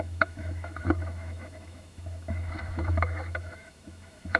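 Leaves and branches rustling and brushing against a gun-mounted camera while someone walks through dense undergrowth, with sharp snaps and footfalls on the forest floor, the loudest about half a second in and near the end. A low steady rumble of handling noise runs underneath.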